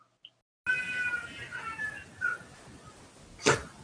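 A high-pitched, drawn-out wavering cry, like an animal's call, slowly falling in pitch over a microphone's hiss, starting about a second in; near the end a short burst of noise.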